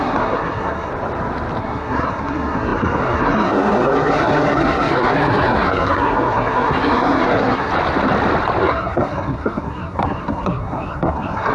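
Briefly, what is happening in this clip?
Waves washing in the shallows and wind buffeting the microphone.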